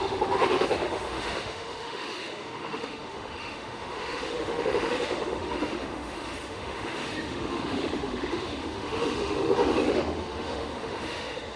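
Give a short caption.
Double-stack intermodal freight train passing at close range, its steel wheels rumbling and clattering over the rails.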